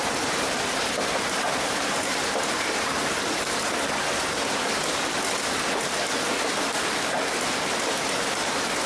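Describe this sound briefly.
Steady rain falling on a roof: a continuous hiss with many sharp individual drop impacts scattered through it.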